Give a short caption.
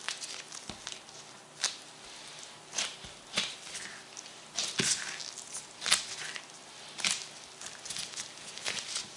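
Bare dough being kneaded by hands in thin plastic gloves on a silicone pastry mat.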